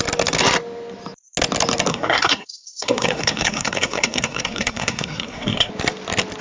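Hydraulic trolley jack being pumped with its long steel handle under a car: rapid metallic clicking and clinking as the car is raised, broken by two brief gaps.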